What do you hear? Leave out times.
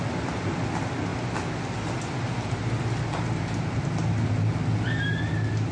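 Steady rain falling on a wet concrete yard, an even hiss with scattered drop ticks.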